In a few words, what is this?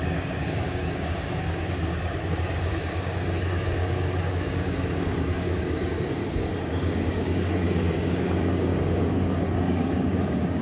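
turboprop aircraft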